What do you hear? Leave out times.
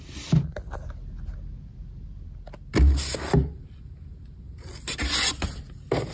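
Paper and cardboard packaging being handled: a stiff paper gift bag rustling and scraping against a cardboard box, with many small knocks.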